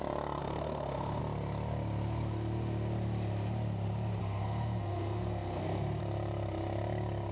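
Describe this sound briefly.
ATV engine running through deep river water, its pitch rising and falling as the throttle is worked, with water splashing and churning around the wheels.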